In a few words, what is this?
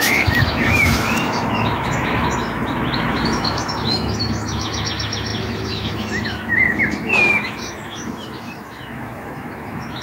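bird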